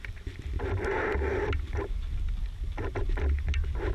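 A runner's footsteps on a gravel track and breathing, with a low rumble from the body-worn camera jostling as he runs.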